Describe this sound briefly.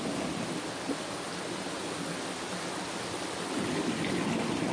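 Stream water rushing steadily.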